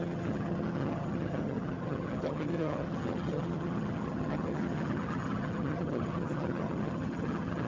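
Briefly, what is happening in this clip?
Military helicopter hovering close overhead, its rotors and turbine engines making a loud, steady drone.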